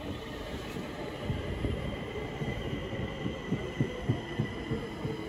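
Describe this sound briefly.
Stockholm metro train pulling into the station.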